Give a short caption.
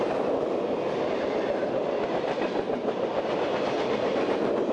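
Freight train cars rolling past close by at speed: a steady loud rumble of steel wheels on rail with continual clickety-clack over the rail joints.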